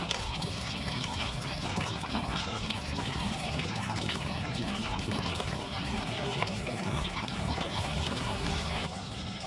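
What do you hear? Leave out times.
Water pouring steadily from a toy tanker trailer's outlet pipe and splashing onto sand.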